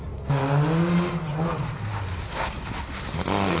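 Modified Fiat 126p's small two-cylinder engine revving hard as the car is driven through the course, coming in suddenly about half a second in, its pitch rising and falling with the throttle.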